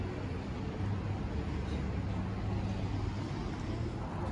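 Street ambience: a steady low rumble of road traffic passing along a city street.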